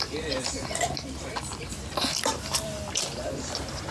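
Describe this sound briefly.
A person chewing breaded spicy chicken nuggets close to the microphone: wet mouth sounds with scattered sharp crunches and clicks.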